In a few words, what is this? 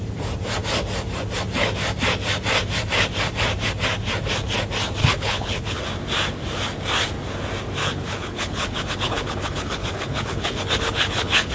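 scrubbing brush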